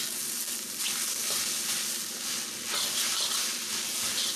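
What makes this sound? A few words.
wok stir-frying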